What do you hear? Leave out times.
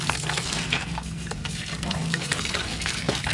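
Water from a garden hose splashing steadily over a plastic tube and the hands rinsing it, and pouring into a tub of water below.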